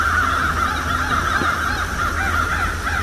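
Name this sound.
animal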